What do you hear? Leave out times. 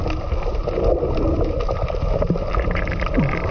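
Water heard through a submerged camera.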